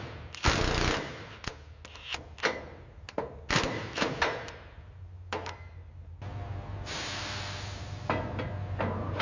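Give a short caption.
Assembly-line clatter: a string of sharp metallic clanks and knocks at irregular intervals.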